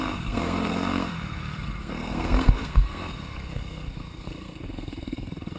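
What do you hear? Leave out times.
Off-road dirt bike engine revving up and down as it is ridden over rough ground, with clattering and several sharp knocks from the bike jolting over bumps.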